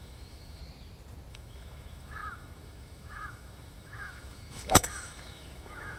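A single sharp crack of a golf club striking the ball about four and a half seconds in. Before and after it, a bird calls faintly several times.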